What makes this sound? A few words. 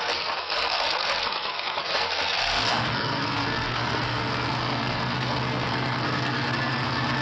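car engine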